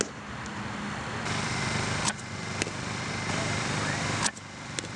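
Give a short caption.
Softball bat hitting balls in batting practice.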